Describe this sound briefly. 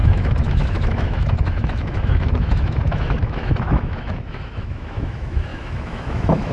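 Wind buffeting the camera microphone of an electric mountain bike descending fast, over a steady low rumble of tyres on rough trail and constant rattling and clicking from the bike.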